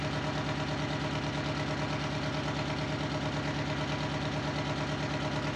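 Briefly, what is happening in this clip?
Detroit Diesel 8V71 naturally aspirated two-stroke V8 diesel idling steadily.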